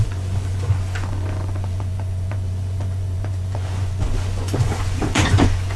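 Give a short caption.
A steady low electrical hum in a small room.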